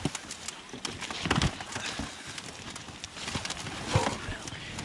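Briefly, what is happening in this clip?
A boat motor drives an inflatable boat at speed.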